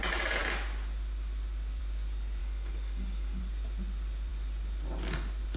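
A roll of tape set down on a hard tabletop: a sharp knock followed by a quick rattle that dies away within about a second. Near the end there is a faint rustle of rope being handled, all over a steady low hum.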